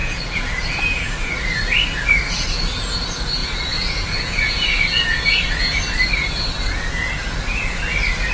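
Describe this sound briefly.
Dawn chorus: several songbirds singing at once in quick, overlapping chirping phrases, with a thin high steady note that comes and goes, over a constant low background rumble.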